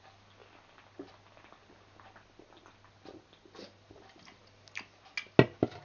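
A person drinking from an energy drink can: soft sips and swallows, then a few louder clicks and knocks near the end.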